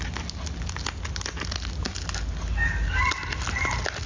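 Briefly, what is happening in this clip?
Metallic bubble mailer crinkling and crackling as hands turn it over and pick at its sealed flap, a run of short crackles over a steady low hum.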